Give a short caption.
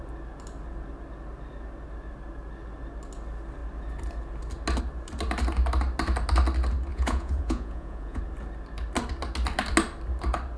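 Typing on a computer keyboard.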